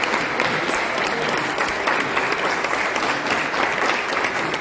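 A roomful of people applauding steadily: many hands clapping together.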